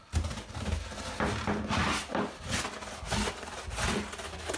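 Brass-bristle brush scrubbing wet ceramic tile and grout in quick, continuous back-and-forth strokes, starting about a third of a second in, working acid cleaner into soap scum and mildew.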